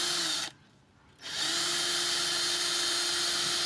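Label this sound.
drill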